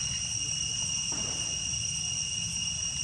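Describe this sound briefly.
Steady, high-pitched drone of insects that holds unchanged throughout, over a low steady rumble.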